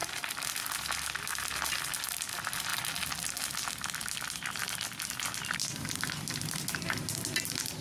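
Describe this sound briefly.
Dried pork skin frying in a wok of hot oil.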